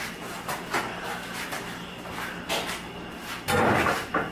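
Knocks, bumps and scrapes of a golf cart's body shell being lifted off the chassis and handled, with a louder knock and rustle about three and a half seconds in.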